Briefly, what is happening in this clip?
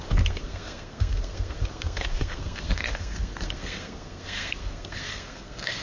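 Rubber grooming brush stroked through a cat's fur.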